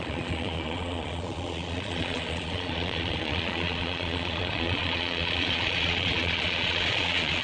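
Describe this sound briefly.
Groundnut thresher (haler) running steadily.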